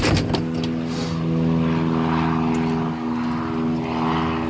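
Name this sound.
outboard motor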